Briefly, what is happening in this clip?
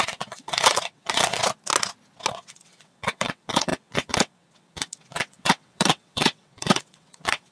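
Wood chisel pushed by hand, paring a rebate into a clamped wooden corner piece.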